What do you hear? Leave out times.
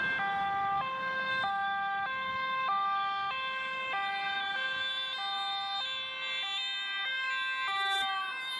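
Two-tone emergency-vehicle sirens sounding their alternating high-low notes over traffic noise.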